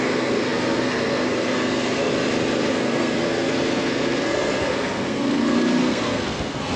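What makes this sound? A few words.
motorcycle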